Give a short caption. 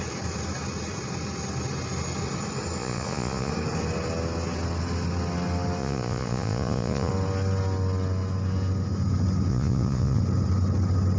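A small propeller airplane's engine and propeller, heard from inside the cabin, powering up for takeoff.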